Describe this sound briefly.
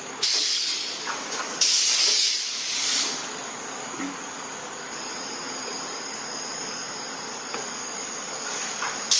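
Athena Combi shrink-wrapping machine running as it wraps CD/DVD cases in shrink film: a steady mechanical running noise with a thin, steady high tone.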